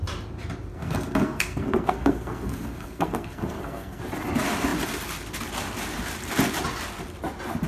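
A box cutter slitting the tape on a cardboard shipping box, with scrapes and clicks as the flaps are pulled open. Then plastic air-pillow packing rustles and crinkles for a few seconds as it is pulled out.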